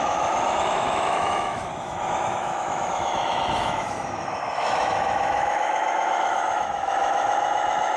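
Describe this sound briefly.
Electric drive motor and gearbox of a Cross RC HC6 6x6 model truck whining as it pulls a loaded lowboy trailer.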